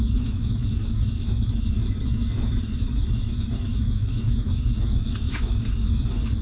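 Steady low rumble with faint, evenly repeating high chirps over it.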